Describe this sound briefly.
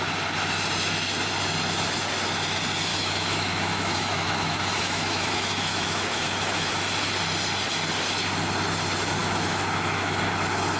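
Truck-mounted borewell drilling rig running steadily: a loud, even engine drone with a broad hiss over it, with no breaks or changes.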